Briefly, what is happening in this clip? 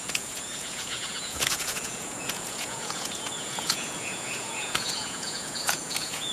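Tropical forest ambience.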